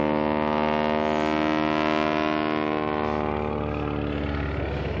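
Biplane's engine and propeller giving a steady drone, which fades away near the end.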